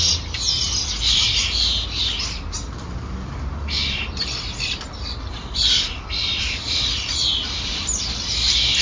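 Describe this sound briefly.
A flock of house sparrows chirping continuously, many birds calling over one another.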